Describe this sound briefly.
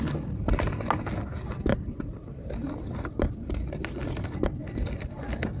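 Dry clay-dirt lumps crunched and crumbled by hand, with many sharp crackles as chunks break and crumbs pattering down into shallow muddy water.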